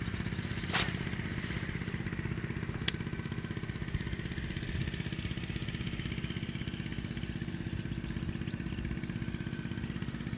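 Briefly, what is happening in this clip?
A small engine running steadily at one even pitch.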